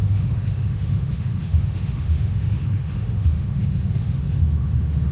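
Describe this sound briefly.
Outdoor ambience.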